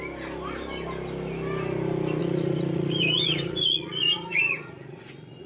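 Songbird chirping and whistling in quick curving phrases, with a loud run of warbled whistles a little past the middle, over a low hum that swells and then fades.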